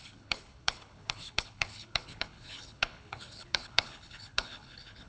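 Chalk writing on a blackboard: irregular sharp taps and short scrapes of the chalk, two or three a second, as words are written out.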